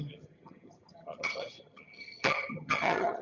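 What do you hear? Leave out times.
Competition barbell weight plates being loaded and unloaded on a bench-press bar: a run of irregular metal clanks and clinks, plate on plate and plate on bar, each leaving a short ring.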